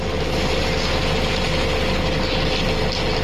Sound effects > Other mechanisms, engines, machines
clip auto (20)
Auto, Avensis, Toyota